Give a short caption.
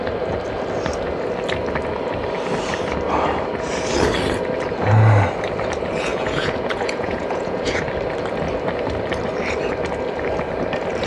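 Pot of dumpling soup (manduguk) at a rolling boil.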